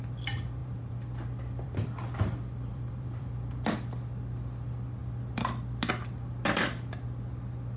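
Tools and a circuit-board holder being moved and set down on a workbench: scattered clicks and knocks, the sharpest about three and a half seconds in and a small cluster near the end.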